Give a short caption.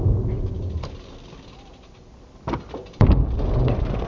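Marin Hawk Hill mountain bike riding onto a plywood kicker ramp.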